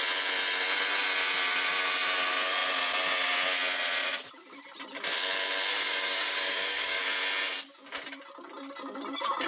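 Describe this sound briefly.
Jackhammer chiselling into a concrete floor slab, running in long stretches with several brief stops as the bit is lifted and reset.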